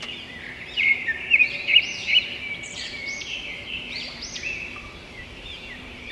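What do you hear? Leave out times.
Birds chirping and singing: many short, repeated whistled notes overlapping, louder in two stretches, over a faint steady low hum.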